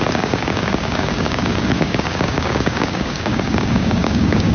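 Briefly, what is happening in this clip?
Steady rain falling on wet ground, leaves and the surface of a muddy, runoff-filled ditch, with many small sharp drop ticks throughout.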